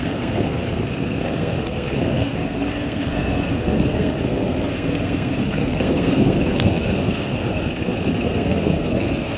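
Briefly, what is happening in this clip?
Ibis Mojo HD full-suspension mountain bike descending a loose dirt trail at speed.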